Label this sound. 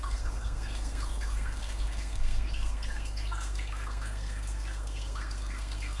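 electrical hum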